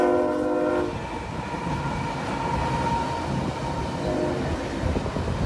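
A freight locomotive's air horn sounds a chord of several notes and cuts off about a second in. After it comes the steady rumble and rattle of the train's locomotives and container cars rolling past on the track.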